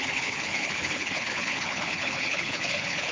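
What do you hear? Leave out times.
Tractor engine running with a PTO-driven trailed corn harvester cutting and chopping dry corn stalks.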